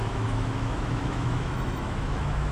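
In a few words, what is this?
car engine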